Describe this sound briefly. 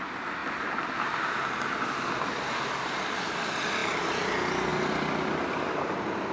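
Busy city boulevard traffic: cars and SUVs driving past with a steady wash of engine and tyre noise.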